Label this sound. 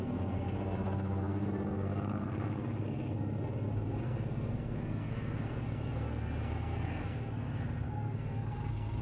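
motorcycle engine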